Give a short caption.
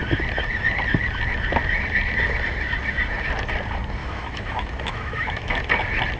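A fishing reel whirring steadily while a hooked coho salmon is played, over a low rumble.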